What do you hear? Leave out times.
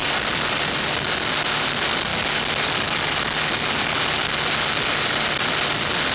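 Motorcycle cruising at a steady speed: a constant rush of wind over the microphone with the engine's even hum underneath.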